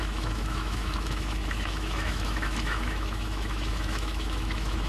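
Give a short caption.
Chicken wings, potatoes and carrots simmering in a little broth in a frying pan with a steady sizzle, stirred with a ladle that knocks against the pan a few times.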